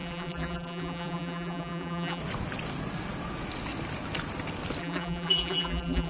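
Steady outdoor background noise with a few faint clicks and rustles as a cloth bag of small live bait fish is handled. A brief high tone sounds near the end.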